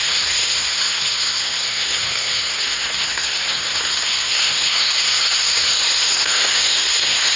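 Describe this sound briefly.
Whole blue spot mullet sizzling in hot oil in a pan.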